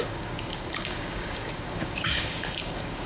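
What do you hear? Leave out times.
Great Pyrenees taking food from a hand and chewing it, faint mouth and chewing sounds with a few soft clicks.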